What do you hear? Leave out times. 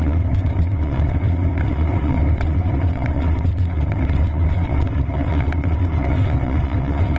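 Loud, steady low rumble picked up by a seat-post-mounted GoPro Hero 2 on a moving bicycle: road and frame vibration with wind over the camera, unchanging throughout.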